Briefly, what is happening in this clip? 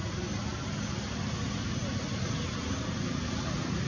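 Steady outdoor background noise like distant road traffic.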